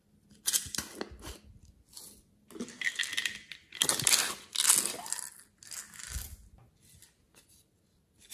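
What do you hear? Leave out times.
Close handling sounds of toy-shaped plastic containers and modelling clay being pulled out and dropped into slime: irregular bursts of tearing, crinkling and crunching, with quiet gaps between.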